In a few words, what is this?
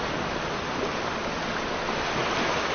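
surf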